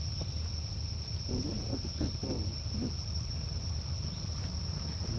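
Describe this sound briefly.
Insects droning steadily at one high pitch throughout, with a few short, faint, low calls now and then over a low rumble.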